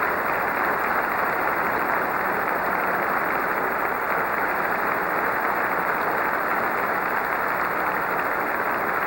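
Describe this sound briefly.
Sustained applause from a large audience of delegates in a big assembly hall.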